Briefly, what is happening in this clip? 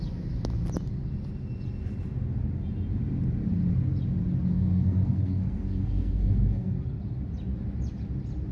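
Steady low rumble of distant road traffic.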